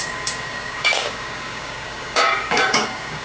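Metal pot and lid being handled: a few light knocks, a sharp clank about a second in, then a longer clatter with a brief metallic ring as the lid is set on the pot.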